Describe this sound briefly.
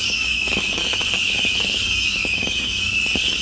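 Missile Madness multishot firework cake firing whistling pearl penlids in rapid succession: many overlapping shrill whistles, with quick crackles and bangs beneath.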